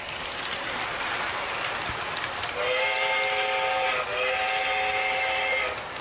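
Toy electric train running on its track, getting louder as it comes closer, then its built-in sound system sounds two long chord-like horn blasts about two and a half seconds in.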